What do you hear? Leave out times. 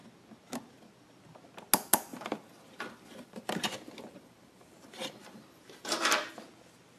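Hands working rubber fuel hoses and small hose clamps on a portable generator's frame: scattered clicks, taps and rubbing.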